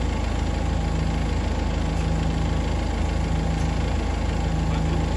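Tractor engine idling steadily with a low rumble.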